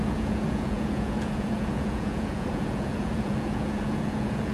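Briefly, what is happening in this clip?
Steady in-flight cabin noise of an Airbus A320 with CFM56-5B engines, heard from a window seat: an even rush of air and engine drone with a constant low hum.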